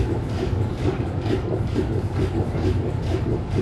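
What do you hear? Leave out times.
Duewag GT8 articulated tram heard from inside the passenger car while running along the line: a steady low rumble from the running gear, with a quick, uneven rattle and clatter over it throughout.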